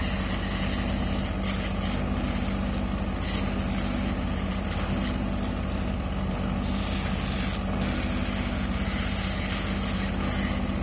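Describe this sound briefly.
Diesel engine of a vacuum tanker truck running steadily while it pumps floodwater off the road through a hose: a low, even drone with a steady hum.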